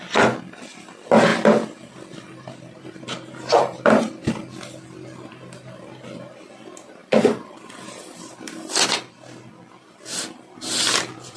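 Handling noises from unboxing a smartphone: the cardboard box lid sliding off and the handset being lifted out, heard as a dozen scattered knocks and scrapes. Near the end, a longer rustling hiss as the printed protective film is peeled off the screen.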